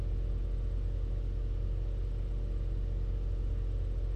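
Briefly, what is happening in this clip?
A steady low hum of room noise, with a faint hiss over it and no change in level.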